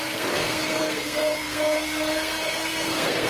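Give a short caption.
Electric hand mixer running steadily, its beaters mixing a coconut and hazelnut flour batter and knocking against the bowl a few times.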